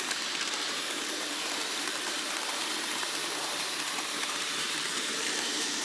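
Bachmann 'The General' HO-scale 4-4-0 model locomotive running around the track at high speed: a steady whir from its three-pole motor and drivetrain, with the wheels running on the rails.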